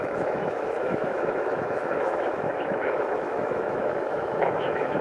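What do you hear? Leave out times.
Distant roar of an Atlas V rocket's RD-180 engine climbing away after liftoff, heard from about three miles off as a steady, crackling noise.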